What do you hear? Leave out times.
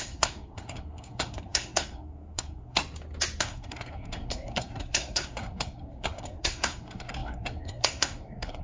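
Ratchet of a torque wrench clicking in short, irregular runs as the injector rocker bolts are worked down one after another.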